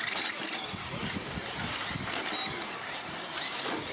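Several 2WD radio-controlled short course trucks racing on dirt. Their motors whine high and shift in pitch as the throttle changes, over a steady rush of tyres on the track.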